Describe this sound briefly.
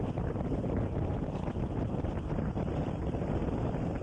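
Wind buffeting an action camera's microphone on a bicycle ridden at about 26 mph: a loud, steady, fluttering rush that keeps on throughout.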